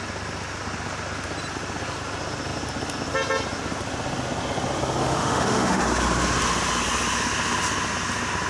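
A vehicle horn gives a short double toot, then a passing vehicle's engine and tyre noise swells and fades over a couple of seconds.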